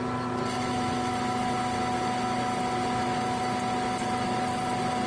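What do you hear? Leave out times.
Metal lathe running with a steady whine of several tones while its tool takes a heavy 0.075-inch facing cut on a cold-rolled steel part.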